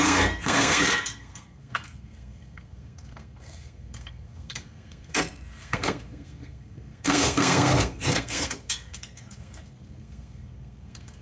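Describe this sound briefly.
Hand tools clicking and clinking on the transmission crossmember bolt.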